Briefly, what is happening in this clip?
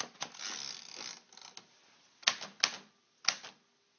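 Smith Corona Skywriter manual typewriter being typed on.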